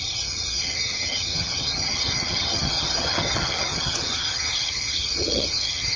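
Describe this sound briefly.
A night chorus of crickets and other grass insects: several overlapping songs trilling steadily at once, one a high continuous trill and a lower one chirping in a regular pulse.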